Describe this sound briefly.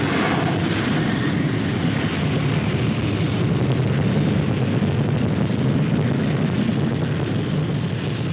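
Jet airliner passing low over a runway.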